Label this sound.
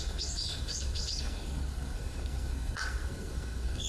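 bird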